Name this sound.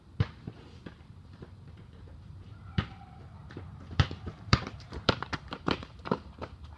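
basketball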